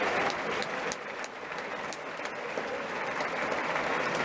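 Large theatre audience applauding at a curtain call, with sharp claps from one pair of hands close by. The applause eases slightly about a second in, then builds again.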